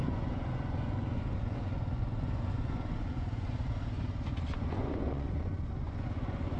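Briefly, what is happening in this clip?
ATV engine running steadily while riding over a rough dirt trail, with occasional knocks as the machine goes over bumps.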